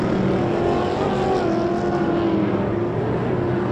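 Pro Lite off-road race truck engines revving, their pitch rising about a second in and falling back about halfway through.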